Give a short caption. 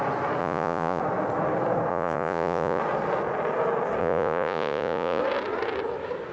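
Dutch F-16 fighter's single turbofan jet engine heard in flight during an aerobatic display: a continuous loud jet noise with a slowly shifting tone.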